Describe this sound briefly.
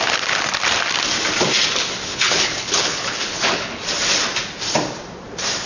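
Newspaper rustling and crinkling as it is unfolded from around a bunch of cut flowers, with sharp crackles of the paper.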